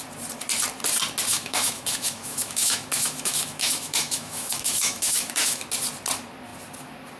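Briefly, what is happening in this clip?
A deck of tarot cards being shuffled by hand.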